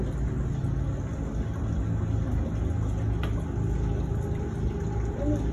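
Steady running, gurgling water from the garden pond outside.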